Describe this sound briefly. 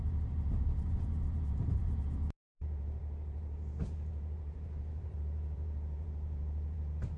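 A moving train heard from the cab.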